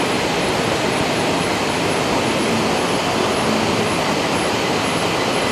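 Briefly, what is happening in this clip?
A steady rushing noise with a faint, high, pulsing insect trill above it.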